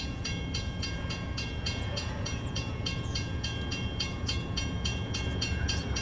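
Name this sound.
crossing bell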